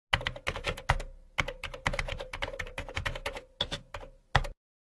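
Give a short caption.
Typing on a computer keyboard.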